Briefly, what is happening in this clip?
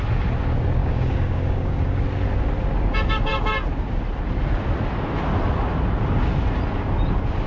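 Steady engine and road rumble from a moving vehicle, its engine pitch drifting slowly.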